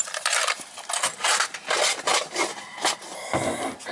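Irregular light metallic clicks, taps and scrapes, a few per second, like handling against sheet metal.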